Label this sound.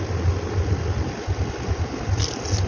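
hum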